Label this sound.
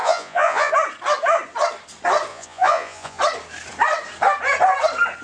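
dog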